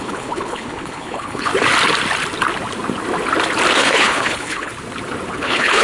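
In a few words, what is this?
wading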